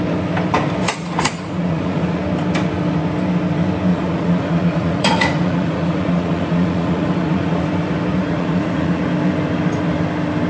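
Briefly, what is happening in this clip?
A steady low hum, with sharp metallic clinks of a stainless steel pot being handled on the stovetop.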